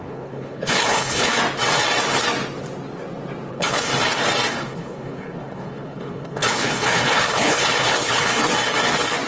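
Stick-welding arc from a wet 6011 electrode cutting 3/16-inch steel plate, crackling and hissing in four bursts. The arc goes out and is struck again between bursts, and the last burst holds for nearly three seconds.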